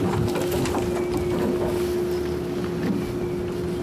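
Dry straw and brush rustling and crackling as it is pulled from a pickup truck bed, mostly in the first second and a half, over a steady hum at one pitch.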